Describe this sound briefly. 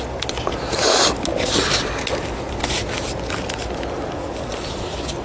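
Handling noise as a metal detector's remote control is pulled out of its soft protective case: small clicks and scrapes.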